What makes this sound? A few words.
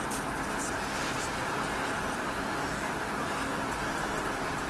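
background noise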